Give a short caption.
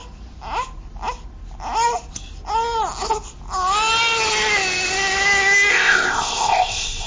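Newborn baby crying: a string of short wails that rise and fall in pitch.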